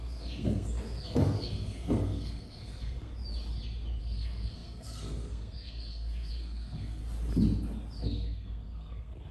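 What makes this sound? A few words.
bird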